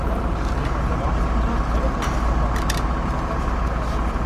Berlin, Marx-Engels-Forum - intermediate stop
crane moves Engels statue, workers securing the process, journalists taking photos